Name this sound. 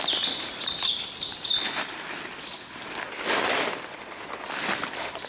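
leaf rustling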